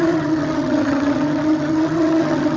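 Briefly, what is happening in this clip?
ZMR250 quadcopter's four brushless motors and propellers, heard from its onboard keycam: a steady buzzing drone whose pitch wavers with the throttle and briefly rises a few times.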